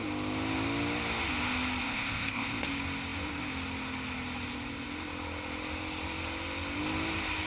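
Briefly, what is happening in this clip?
Dual-sport motorcycle engine running under way, its pitch rising and falling with throttle and gear changes, over a steady rushing noise.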